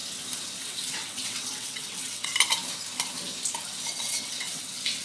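Ghee melting in a hot stainless-steel kadhai, with a soft sizzle and scattered small crackles as the fat heats.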